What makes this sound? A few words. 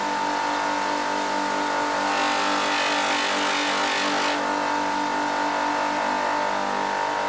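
bench polisher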